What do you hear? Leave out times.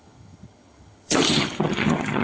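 A single shot from a .204 Ruger rifle.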